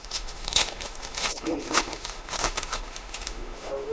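Trading-card pack wrapper being torn open and crinkled by hand: a string of short, quiet crackles.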